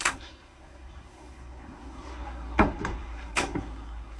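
Yacht galley fridge freezer doors being pushed shut and latched: a couple of quick clicks just after the start, then a sharp clack about three seconds in and a second click just after. A low steady hum runs underneath.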